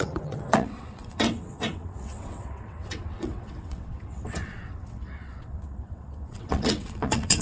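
Length of black iron gas pipe being handled into place, knocking and scraping; scattered sharp knocks, with the loudest cluster near the end.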